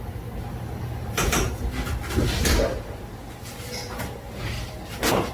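Spine cracking under the weight of bare feet in back walking: three short sharp pops, the loudest about two and a half seconds in.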